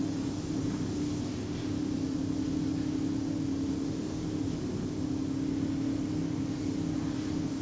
Brinchang, Pahang, Malaysia - drone log 21/02/2013 a
Sungai Palas, Boh Tea production factory, tea processing
(zoom h2, build in mic)